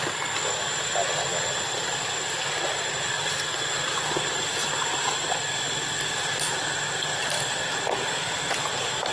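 Steady background hiss with a thin, high, unbroken whine running under it. In the second half come a few scattered light clicks, the sharpest about eight seconds in.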